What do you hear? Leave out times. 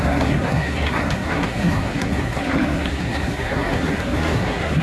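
Vintage vehicle engines running: a steam traction engine moves off while a low engine hum runs underneath.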